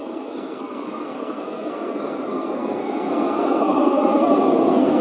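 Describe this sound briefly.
Steam locomotive 60163 Tornado, a three-cylinder Peppercorn A1 Pacific, working hard up a bank with a chimney roar that grows steadily louder as it approaches.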